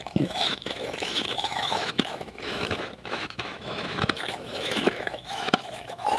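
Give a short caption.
Powdery ice being chewed close to the microphone: a continuous dense crunching and crackling.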